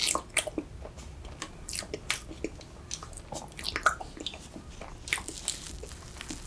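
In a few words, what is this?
chewing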